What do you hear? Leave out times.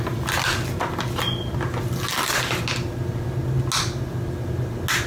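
Plastic packaging of vegan cheese slices being handled and opened: a few sharp crackles and snaps.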